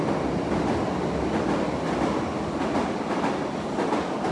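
Berlin U-Bahn train departing an underground station, its cars rolling past with a steady rumble of wheels on rail and irregular clacks as the wheels cross rail joints.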